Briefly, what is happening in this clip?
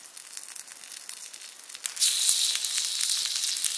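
Wood fire crackling under a flat cooking stone.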